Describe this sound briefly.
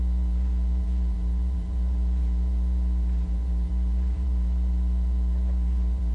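Steady low electrical hum, a buzz with a strong bottom note and fainter overtones.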